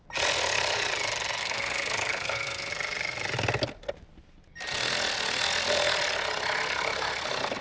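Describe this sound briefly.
Cordless power driver running in bursts to drive two bolts that hold the Uconnect module in the dash. First come light clicks of handling.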